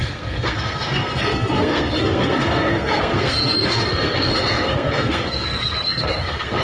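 Loaded freight wagons of an Indian Railways goods train rolling past, the wheels knocking over the rails, with a thin high wheel squeal from a little before halfway to about three-quarters through.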